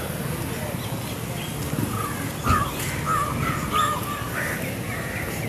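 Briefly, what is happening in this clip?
Birds calling: short harsh calls repeated in several clusters over a low steady background rumble.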